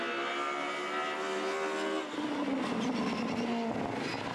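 Mercedes 190E Evolution II DTM race car's 2.5-litre straight-four engine running at high revs, a steady note for about two seconds. The sound then turns rougher and the engine note falls in pitch as the car goes by.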